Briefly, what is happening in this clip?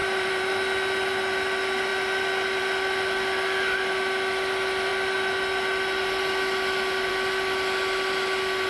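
Small handheld hot-air heat gun running steadily, a fan noise with a steady whine, blowing hot air onto a phone's screen to soften the glue under the display.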